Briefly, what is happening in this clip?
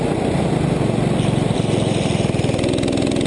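Rental go-kart's engine at full race pace, heard from on board.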